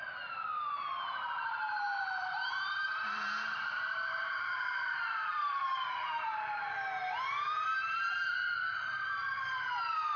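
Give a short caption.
Fire truck sirens wailing, at least two at once and out of step.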